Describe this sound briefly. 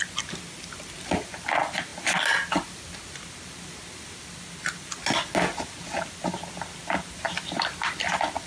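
Doberman pinscher puppy eating from a plastic tub: irregular crunching, chewing and clicking that comes in clusters.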